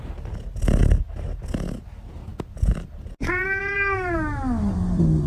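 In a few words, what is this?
cat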